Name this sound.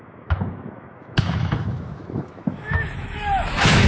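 anti-aircraft gun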